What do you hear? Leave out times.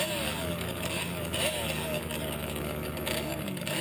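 Sport quad's two-stroke engine heard up close while riding.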